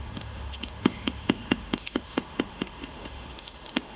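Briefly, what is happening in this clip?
PSB7 spirit box scanning the AM band through a small speaker: a fast, uneven run of clicks over faint static.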